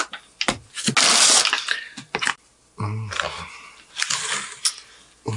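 Crinkling and rustling of fast-food packaging as plastic and paper containers are handled and unpacked, in loud, irregular bursts with scattered clicks, and two short low sounds about three seconds in and near the end.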